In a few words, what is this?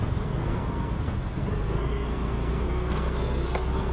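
motorcycle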